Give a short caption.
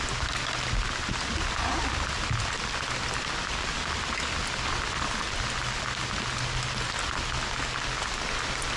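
Steady rain falling on the lake surface and the boat, with many small drop hits.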